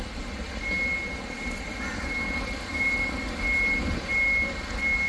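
A vehicle's reversing beeper sounding a steady series of high single-pitch beeps, about one and a half a second, starting about a second in, over the low rumble of car engines.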